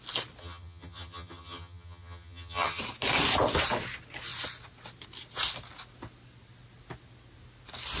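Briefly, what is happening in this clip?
Pages of a photobook being turned and handled by hand.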